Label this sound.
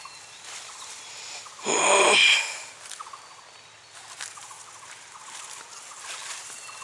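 fowl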